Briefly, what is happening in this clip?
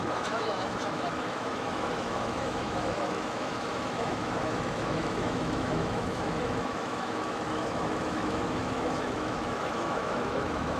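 A river cruise boat's engine running steadily, heard from inside the boat as a constant hum under a wash of noise.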